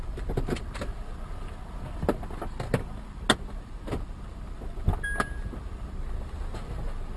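Low steady rumble of an idling car, with scattered sharp clicks and knocks, about eight in the first five and a half seconds, and a short high beep a little after five seconds in.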